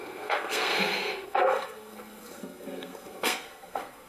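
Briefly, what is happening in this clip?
Metal parts of a dust collector being handled and set down: a series of about six sharp knocks and clinks, with two short stretches of scraping between them.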